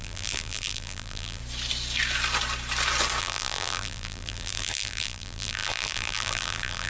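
Blue masking tape being peeled off watercolour paper in several pulls, the loose strips crinkling as they are gathered up.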